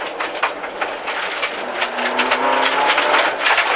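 Rally car running flat out on a gravel stage, heard from inside the cabin. Stones pelt the underbody in sharp clicks and rattles. The engine note eases off at first, then climbs steadily from about two seconds in as the car accelerates again.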